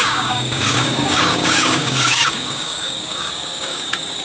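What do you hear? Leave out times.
Electric drill working into a metal part in short bursts, the bit squealing against the metal with a pitch that bends up and down.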